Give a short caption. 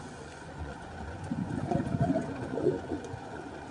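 Underwater diver's breathing through a scuba regulator, recorded on the camera.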